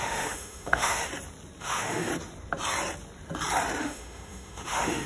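Wooden spatula scraping and stirring a bubbling roux of butter, sausage fat and flour around a frying pan, in about six strokes a little under a second apart, with a few light taps against the pan. The roux is cooking out the raw flour before the milk goes in.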